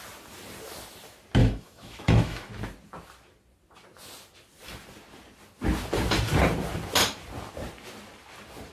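Handling noise of things being moved about on a desk: two sharp knocks about one and a half seconds in, then rustling and a sharp click about six and a half seconds in.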